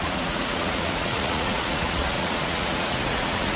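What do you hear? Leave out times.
A waterfall of about 30 m, its water pouring down a rock face in a steady, loud rush without a break.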